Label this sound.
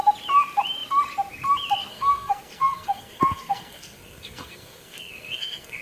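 bird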